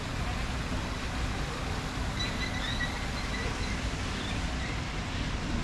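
Street ambience of road traffic: a steady hum and noise of cars. A thin, high-pitched tone comes and goes a little past halfway.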